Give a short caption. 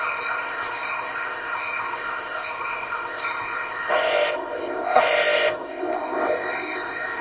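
Diesel freight locomotives running steadily as the train passes.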